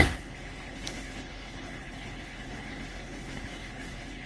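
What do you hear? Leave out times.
Heavy machine engine running steadily during a garage demolition.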